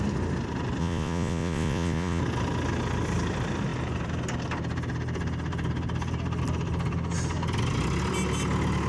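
Diesel engine of an ACE hydra pick-and-carry crane running under load as it travels carrying a suspended trailer body, growing louder about seven and a half seconds in.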